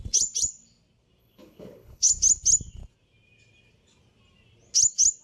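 Sunbird (kolibri ninja) giving sharp, very high chirps in three quick groups of two, three and two notes, each note a brief downward flick. A low rustle or flutter sounds under the middle group.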